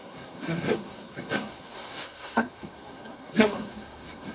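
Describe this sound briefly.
Hand chisel paring the edge of a pine board.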